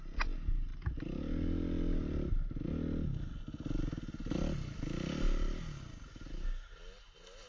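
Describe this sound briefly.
Suzuki RM-Z250 single-cylinder four-stroke dirt bike engine heard from on the bike.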